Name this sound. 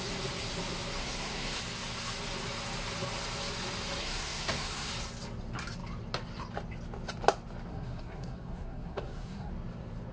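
faucet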